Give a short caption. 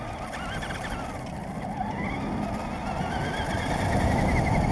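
Onboard sound of an RC car driving on asphalt: its motor whine rising and falling with the throttle over the rumble of its tyres and drivetrain on the pavement.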